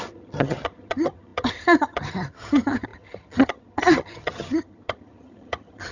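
Hushed boys' voices: short breathy whispers and snickers in quick, separate bits, with a few small clicks between them.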